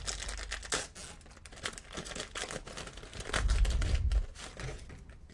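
A 1990/91 Pro Set trading-card pack wrapper being torn open and crinkled by hand: a run of irregular crackles and rips.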